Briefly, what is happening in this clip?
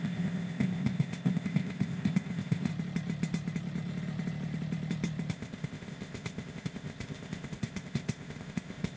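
Yamaha RX-King's two-stroke single-cylinder engine running through a Creampie aftermarket expansion-chamber exhaust with aluminium silencer.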